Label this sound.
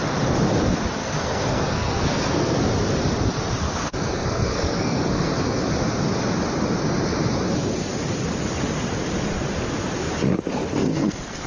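river rapids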